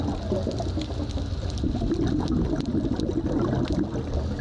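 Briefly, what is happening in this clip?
Scuba regulator breathing underwater.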